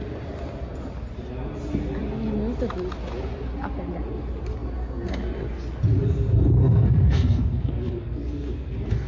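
Indistinct chatter of several people talking in the background, with a louder low rumble rising about five and a half seconds in and fading over the next two seconds.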